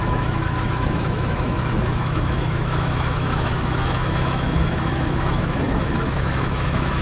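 Motorcycle engine running steadily under way, with wind and road noise over it, and one short thump right at the start.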